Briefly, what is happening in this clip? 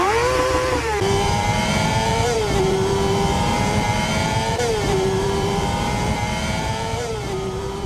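Motorcycle engine revving.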